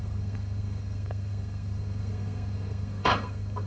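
A single sharp glass clink with a brief ring about three seconds in, followed by two small clicks, as glassware on a drinks tray with a decanter is handled; a steady low hum runs underneath.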